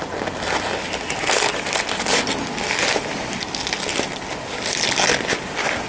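Paper tea bag being pulled open by hand, its thin filter paper giving faint, intermittent crinkling and tearing rustles.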